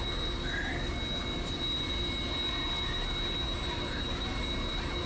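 Boat engines running steadily with a constant hum and low rumble, with a thin high whine held on one pitch throughout.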